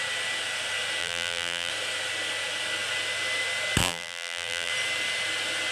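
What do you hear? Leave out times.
Handheld electric hair dryer blowing steadily.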